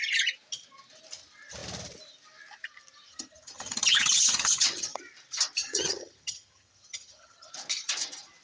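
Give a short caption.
Budgerigars in an aviary: a few short bursts of wing flutter and chirping with quiet gaps between them.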